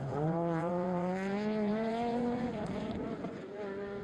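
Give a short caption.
Peugeot 208 R2 rally car's naturally aspirated 1.6 VTi four-cylinder engine at high revs.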